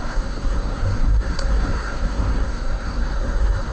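A single computer-mouse click about one and a half seconds in, over a steady low hum with a faint steady whine.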